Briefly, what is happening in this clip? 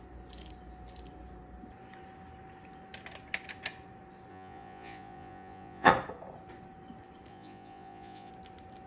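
Silicone spatula mixing raw ground chicken with egg and spices in a glass bowl: soft wet squishing with light scrapes and small clicks.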